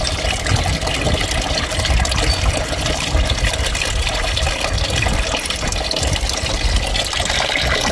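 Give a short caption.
Water from a small electric garden fountain trickling and splashing in two streams: one falls from the hand-pump-style spout into the top barrel, the other spills from the top barrel into the lower one. Under it is a steady low rumble of wind on the microphone.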